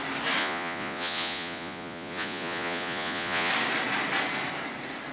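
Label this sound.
arc welder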